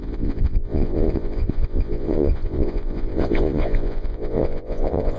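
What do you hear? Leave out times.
Pool water churning and splashing against a camera held at the surface, a dull, continuous sloshing with irregular knocks as the camera dips in and out of the water.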